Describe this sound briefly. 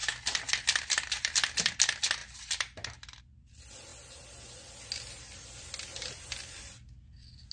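Hand cleaning of metal bench-grinder parts.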